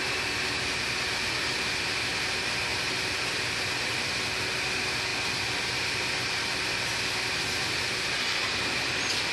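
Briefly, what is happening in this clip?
Automated wheel-rim washing machine running: a steady, loud hiss with a constant high whine, and a few faint clicks.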